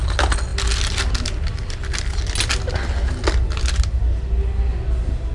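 Small wheeled plastic shopping basket clattering and rattling as it is pushed over a hard store floor, with rapid clicks for a few seconds over a low steady rumble of the wheels rolling.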